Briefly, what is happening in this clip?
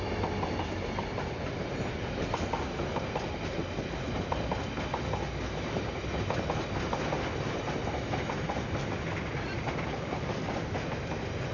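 Irish Rail 071 class diesel locomotive, with its EMD 645 V12 two-stroke engine, approaching and growing steadily louder.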